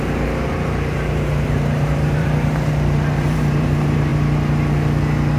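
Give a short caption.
A steady low motor hum, like an idling engine, holding one pitch over city street noise.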